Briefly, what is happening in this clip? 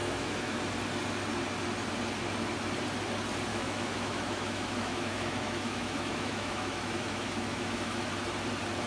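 Industrial glass washing machine running: its roller conveyor and washing section give a steady low hum under an even rushing noise as a glass sheet passes through.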